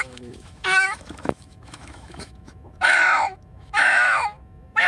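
A cat yowling and screeching in distress while being held down in a bucket: two short wavering cries about a second apart, then two longer, harsher screeches.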